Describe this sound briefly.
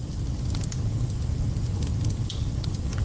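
Wood fire burning in a fireplace: a steady low rumble with irregular sharp crackles and spits.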